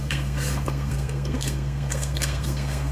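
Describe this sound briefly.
Eating sounds of soft cream cake being chewed, with frequent light clicks and scrapes of spoons against plates, over a steady low hum.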